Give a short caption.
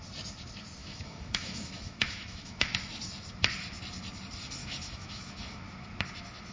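Chalk writing on a blackboard: faint scratching of the chalk along the board, with several sharp taps as strokes begin.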